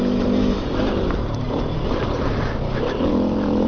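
Four-stroke KTM enduro motorcycle engine running at a steady held speed. About a second in, its note breaks up and wavers for about two seconds, then settles back to a steady note.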